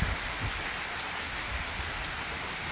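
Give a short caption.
Heavy rain pouring steadily onto a garden and ground, a dense even hiss, with low rumbles swelling now and then.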